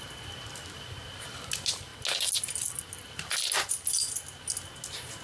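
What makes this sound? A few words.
collar tags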